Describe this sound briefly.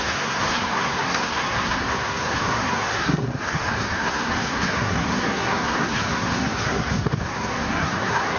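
Heavy downpour in a violent storm: a loud, steady, dense rush of rain falling on the street and buildings.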